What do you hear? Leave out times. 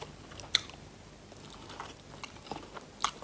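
Close-miked ASMR chewing of a dumpling.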